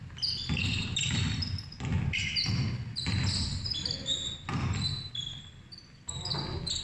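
A basketball thumping on a wooden sports-hall court during play, at an uneven pace, with sneakers squeaking in short, high chirps on the floor.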